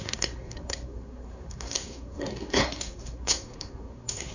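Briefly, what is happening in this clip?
Pokémon trading cards handled by hand.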